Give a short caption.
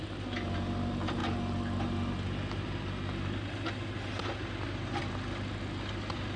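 JCB 3DX backhoe loader's diesel engine running steadily as it digs, its note shifting a couple of times under load, with a tractor's diesel running nearby.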